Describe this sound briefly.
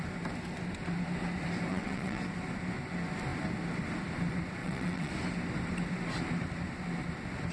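Cabin noise of a Boeing 767-300ER taxiing, its two General Electric CF6-80C2B6 turbofans running at low taxi thrust. It is heard inside the cabin as a steady rumble and hiss with a constant low hum.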